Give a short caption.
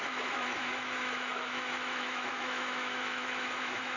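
Electric mixer-grinder running steadily at full speed with a constant hum, grinding chopped bitter gourd and water into a green purée for juice.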